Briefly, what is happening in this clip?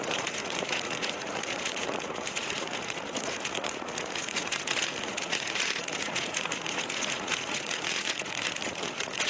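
Steady rushing of wind over a bicycle-mounted camera, mixed with tyre noise from a road bike riding at speed on tarmac.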